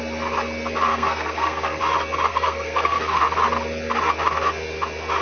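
Small DC motor and fan of a homemade plastic-bottle vacuum cleaner running, a steady hum with an uneven whir over it as it sucks up scraps of paper.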